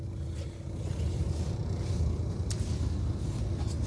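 Steady low rumble of the Volvo B11R coach's diesel engine idling, heard from inside the passenger cabin, with a couple of faint clicks late on.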